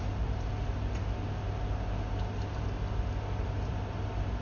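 Steady low hum of a ventilation fan, with a faint steady whine over it and a few soft clicks.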